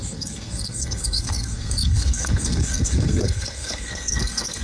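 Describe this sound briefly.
Outdoor ambience on a kayak on open water: scattered low knocks and rumbles from the boat and the water, under a constant faint high crackle of tiny ticks.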